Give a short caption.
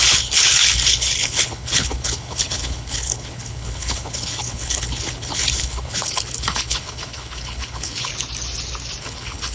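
Guinea pigs chewing hay and tugging dry strands from a cardboard tube: faint crunching and rustling.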